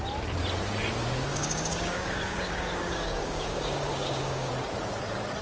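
Motorcycle engine running at low revs as the bike rolls along, its pitch rising slightly after about a second and dropping back near the end, with a steady rush of wind and road noise. Faint bird chirps are scattered through it.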